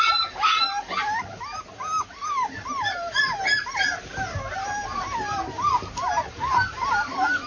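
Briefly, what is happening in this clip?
German Shorthaired Pointer puppy whimpering and squeaking in a long run of short, quickly repeated high calls while its claws are being trimmed.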